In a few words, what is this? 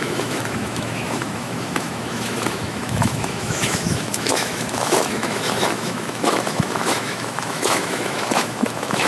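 footsteps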